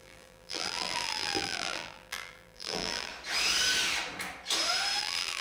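Power drill run in three short bursts, each spinning up in pitch and winding down again.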